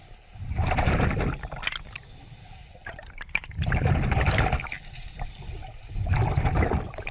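Water sloshing and gurgling around a camera held at and just under the sea surface, in three noisy surges with quieter gaps between.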